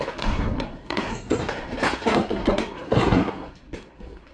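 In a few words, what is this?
clatter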